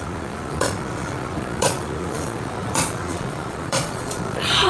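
Four sharp clicks, evenly spaced about a second apart, then near the end a short call that falls steeply in pitch.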